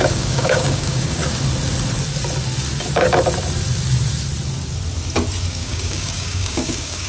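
Julienned ginger sizzling in hot oil in a frying pan, stirred with a slotted spatula that scrapes and knocks against the pan now and then.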